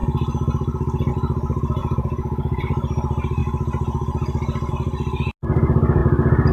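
Motorcycle engine running steadily with an even pulsing beat. It cuts out for an instant about two-thirds through and comes back a little louder.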